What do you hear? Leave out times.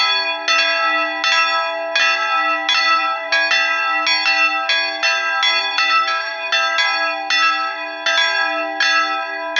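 Two bronze bells cast in 1913 by Schilling & Söhne of Apolda, tuned to e'' and g-sharp'', swinging and ringing together.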